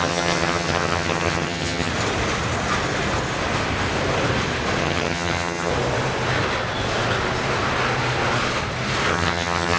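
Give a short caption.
Freight train cars rolling past close by: a steady rumble and clatter of steel wheels on the rails, with a low steady hum underneath.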